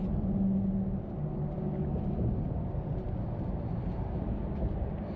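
Steady low rumble of road traffic passing, with a faint droning hum in it.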